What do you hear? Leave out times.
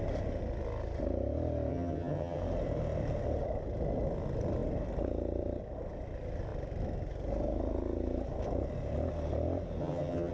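Dirt bike engine running under load on a trail ride, its revs rising and falling as the throttle opens and closes, with wind buffeting the microphone.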